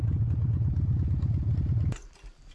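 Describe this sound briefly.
Harley-Davidson V-twin motorcycle engine running steadily at low speed, heard close from the bike itself.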